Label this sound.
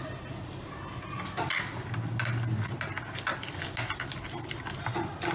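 spoon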